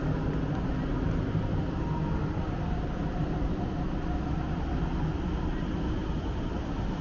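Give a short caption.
Outdoor street ambience.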